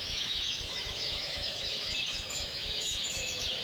LM Coronel Segui, Provincia de Buenos Aires, Argentina - Very early in the morning, only sounds, no traffic much less humans
October 12th beautiful morning, dawn and birds. Mud birds. Lambs. No traffic. Only Sounds
12 October 2021, 17:04